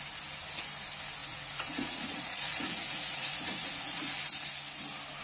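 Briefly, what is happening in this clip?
Chopped vegetables sizzling steadily as they fry in oil in a nonstick pan, with a few faint clicks.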